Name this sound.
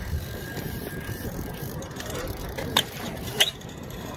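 bicycle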